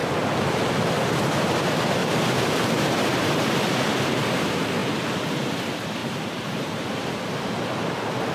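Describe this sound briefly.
Ocean waves crashing on rocks.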